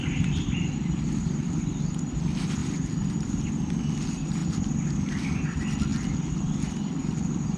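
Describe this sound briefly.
Rural riverside ambience.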